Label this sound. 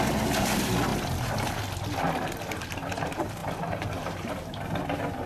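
water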